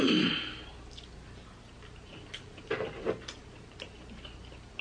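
Cooked crab legs being broken open: a loud crack and crunch of shell right at the start, then quieter scattered clicks and snips as the shell is pulled apart and cut with scissors.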